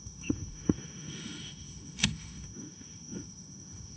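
A steady high-pitched insect trill, with a few light knocks and a sharper click about two seconds in.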